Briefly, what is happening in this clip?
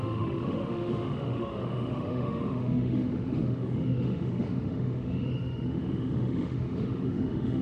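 Sydney Trains Waratah double-deck electric train departing an underground platform, its motors and wheels running steadily and growing louder as it gathers speed.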